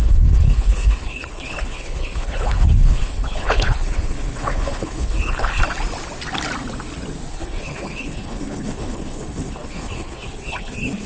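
Creek water sloshing and splashing around wading legs, with two heavier surges about half a second and two and a half seconds in. Short chirps repeat in quick series in the background.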